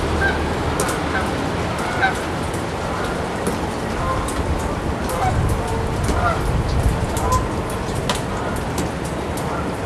My Home - Whistle heard from 280 8th Avenue East, Owen Sound, Ontario
With Canada geese flying overhead on a rainy evening, the whistle is a welcomed visitor to the soundscape.
ON, Canada, 19 November 2016